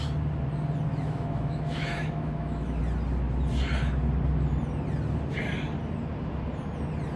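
A man breathing out sharply on each repetition of a biceps curl on an outdoor weight machine: five short exhalations, about one every two seconds, over a steady low background rumble.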